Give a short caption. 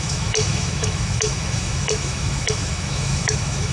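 Baby monkey sucking milk from a plastic bottle.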